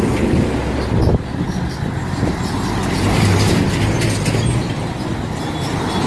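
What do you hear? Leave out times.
Heavy diesel goods trucks, a Tata and an Ashok Leyland, driving past one after another on a mountain road, the engine sound swelling as each one comes close.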